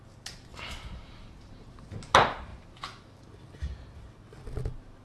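Handling noises of small hardware parts on a desk: light clicks and rustles of plastic packaging, with one sharp knock about two seconds in and a couple of softer taps near the end.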